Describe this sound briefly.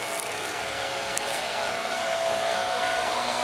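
A steady mechanical hum over an even hiss, with faint pitched tones that come and go and a few light clicks.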